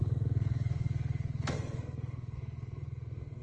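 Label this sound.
engine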